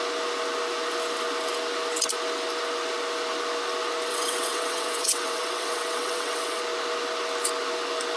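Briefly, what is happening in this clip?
Scattered sharp clicks and taps of metal parts as hands work at the switch housing of a Hunter Original ceiling fan, over a steady hum with two fixed tones.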